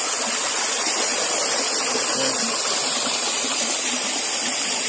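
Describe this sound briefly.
Shallow creek water rushing and splashing steadily around a wader's feet, under a continuous high-pitched hiss.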